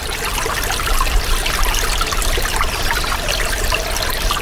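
A shallow creek flowing and babbling over rocks: a steady rush of water full of small splashes and trickles. It fades in over about the first second.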